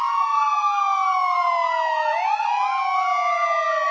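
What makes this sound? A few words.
siren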